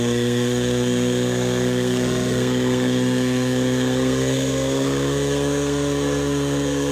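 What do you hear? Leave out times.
Portable fire pump's engine running at high, steady revs while pumping water out through the hoses.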